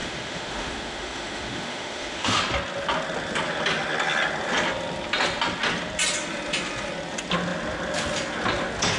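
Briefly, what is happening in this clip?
Scattered metallic clanks, clicks and knocks from a cattle hoof-trimming crate with a cow restrained in it, over a steady low hum.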